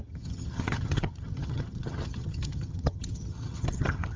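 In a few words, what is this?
gym chalk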